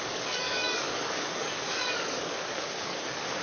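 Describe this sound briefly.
Heavy rain mixed with hail falling steadily, a dense even hiss.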